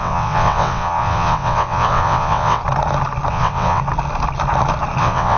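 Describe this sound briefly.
Mountain bike running fast down a rocky, gravelly track: tyres crunching over loose stones, and the bike rattling and clattering with every bump.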